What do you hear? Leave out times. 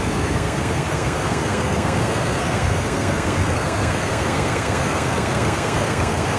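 Water rushing steadily through a freshly breached beaver dam as the pond drains and cascades down a narrow channel.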